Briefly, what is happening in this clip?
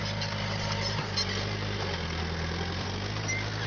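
Bulldozer's diesel engine running steadily and loudly.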